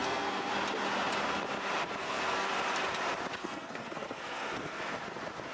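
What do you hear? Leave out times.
1948 Willys Jeep's engine running as it drives along a gravel trail.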